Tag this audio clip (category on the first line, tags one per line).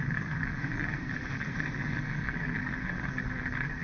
Soundscapes > Nature
Dendrophone
field-recording
natural-soundscape
nature
raspberry-pi
sound-installation
soundscape
weather-data